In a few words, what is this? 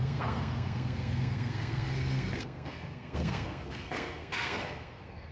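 vehicle engine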